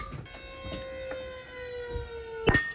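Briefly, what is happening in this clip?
Pull-test rig whining steadily.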